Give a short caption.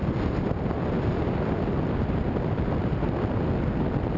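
Steady loud rush of airflow over a wing-tip camera on a radio-controlled A-10 model jet in flight, with the model's electric ducted fans running underneath.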